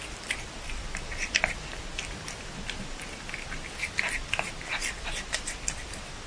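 Domestic cat eating soft flaked fish from a ceramic bowl: faint, irregular chewing clicks.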